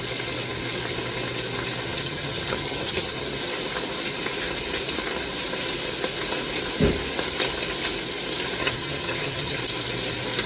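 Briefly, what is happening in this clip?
Chopped bacon sizzling and crackling steadily as it fries in an enameled cast iron Dutch oven, stirred now and then with a spatula.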